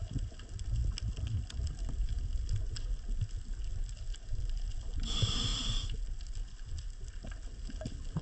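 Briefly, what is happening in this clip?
Scuba diver breathing underwater through a regulator.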